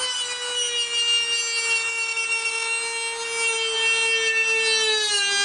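Corded handheld rotary tool with a cutting wheel whining as it cuts a canard to length. Its pitch sags slowly as it bites, drops further in the last couple of seconds, and the tool stops right at the end.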